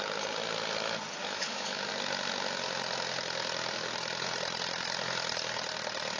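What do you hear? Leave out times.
Mahindra Arjun Novo 605 tractor's four-cylinder diesel engine running steadily under load while pulling a tine cultivator through dry soil.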